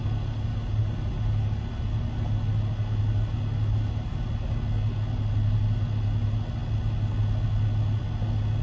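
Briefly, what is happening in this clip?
Long Union Pacific autorack freight train rolling past a grade crossing, a steady low rumble heard from inside a car's cabin.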